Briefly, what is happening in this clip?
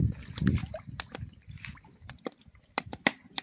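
Hands scooping live crayfish out of a plastic bucket of water.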